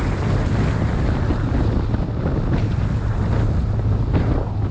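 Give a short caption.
Heavy wind buffeting the microphone at road speed over a low, steady drone of the towing pickup and its tyres on the road.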